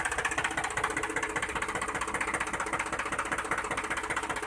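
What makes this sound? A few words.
toy tractor motor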